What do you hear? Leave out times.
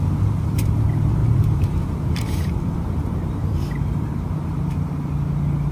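A low, steady engine hum from a motor out of sight.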